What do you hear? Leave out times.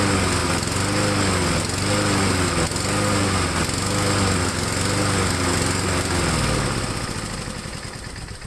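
Honda single-cylinder four-stroke lawn mower engine starting and running at a steady speed.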